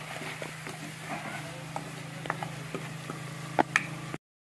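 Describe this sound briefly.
Chopped onion, green chilli and garlic frying in a kadhai while a spatula stirs them, with a few sharp clicks of the spatula against the pan over a steady low hum.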